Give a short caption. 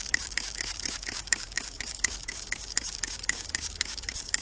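Hand trigger spray bottle pumped rapidly, squirting windshield washer de-icer fluid onto truck window glass: a quick, even run of short hissing squirts, each with the click of the trigger.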